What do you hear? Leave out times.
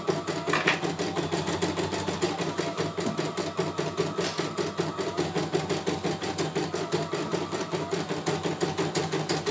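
CNY E900 computerised embroidery machine stitching a design, its needle running in a fast, even rhythm.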